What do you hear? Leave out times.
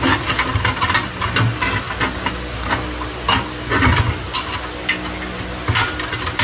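Irregular light metallic clinks and knocks, with a short ring after some: pressed-steel toy parts and hand tools being handled on a workbench.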